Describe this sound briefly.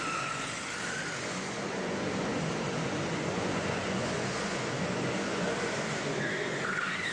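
Several small dirt-bike engines running together, their pitch rising and falling as the riders rev and ease off around the course.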